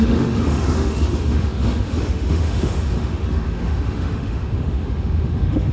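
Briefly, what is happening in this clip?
Freight train cars rolling past at close range.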